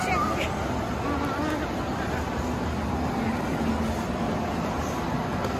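Busy indoor ice-rink ambience: a steady rumble of the crowd and the hall, with distant high-pitched voices calling out in the first couple of seconds.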